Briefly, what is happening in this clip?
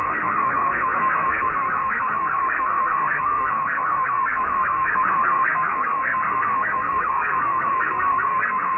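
Shortwave radio signal carrying a Fldigi MFSK picture transmission.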